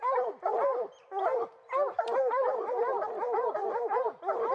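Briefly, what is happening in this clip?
A pack of bear hounds barks and bays nonstop, many dogs overlapping, at a black bear they have treed.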